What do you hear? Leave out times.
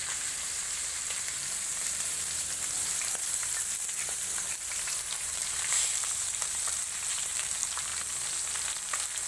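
Spice-coated fish pieces frying in hot oil: a steady sizzle with scattered crackles and a few louder pops.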